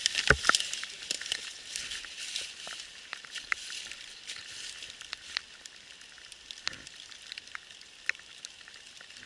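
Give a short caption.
Dry fallen leaves and twigs on a forest floor crackling and rustling as they are disturbed.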